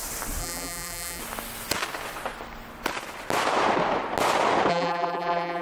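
Weco Flashbang firecrackers going off: a high fuse hiss fades, then four sharp bangs come within about two and a half seconds, the last two trailing off in crackle and echo.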